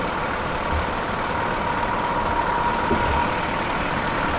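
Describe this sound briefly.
Fire engine's engine idling steadily, a low rumble under outdoor background noise.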